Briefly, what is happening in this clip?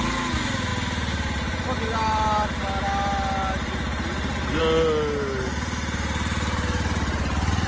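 Motorcycle engine running as two riders set off.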